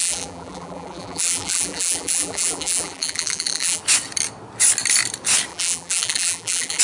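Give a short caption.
Aerosol spray-paint can putting a light coat of black paint on a part.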